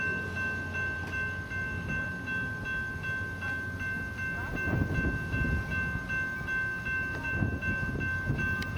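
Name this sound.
crossing bell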